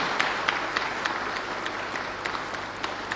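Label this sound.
applause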